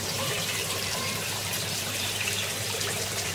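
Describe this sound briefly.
Water trickling and splashing steadily, as in an aquaponics system's water flow running into a tank, over a low steady hum.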